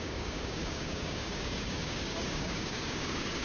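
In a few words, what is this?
waterfall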